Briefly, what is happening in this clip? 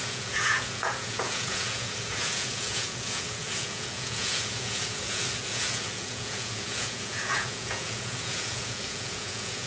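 Onion, tomato and coconut masala paste sizzling in oil in a nonstick pan, at the stage of frying until the oil separates. A spoon stirs and scrapes through it.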